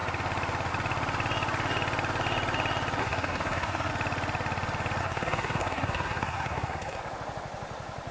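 Royal Enfield Hunter 350's single-cylinder engine running steadily under way with an even low thump, easing off about six and a half seconds in.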